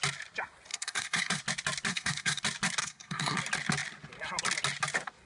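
Rapid sharp clacking of a split bamboo stick rattled by a ringsport helper to stir up a puppy, about five or six clacks a second with two short breaks, stopping shortly before the end.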